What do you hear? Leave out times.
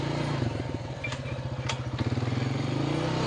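Single-cylinder ATV engine running on a dirt trail.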